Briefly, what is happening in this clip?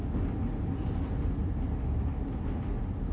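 A SEPTA M4 subway car running between stations, heard from on board.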